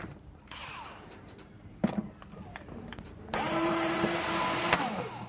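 Power screwdriver driving screws back into the top of a dishwasher door. A short, quieter run comes about half a second in. A louder run of about a second and a half follows just past the middle, a steady whine that winds down as it stops.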